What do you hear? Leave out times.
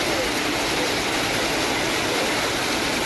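Spring water rushing steadily down a stone-lined garden channel, a constant loud roar of flowing water.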